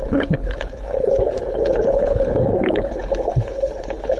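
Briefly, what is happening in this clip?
Underwater sound picked up by an action camera below the surface: muffled water gurgling with a steady low hum, a rumble that swells and fades, and many scattered clicks and knocks.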